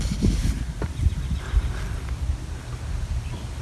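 A few short hollow knocks as a child's shoes climb on the steel track and deck of an old John Deere 450C crawler loader whose engine is not running, under a low rumble of wind on the microphone.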